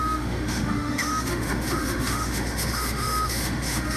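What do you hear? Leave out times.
Caterpillar 314D excavator's travel alarm beeping steadily at one pitch over the hum of its diesel engine as it moves on its tracks.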